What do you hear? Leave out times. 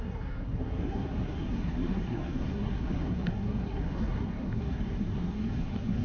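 Wind buffeting a bike-mounted camera's microphone over tyre and road noise from a road bike at speed.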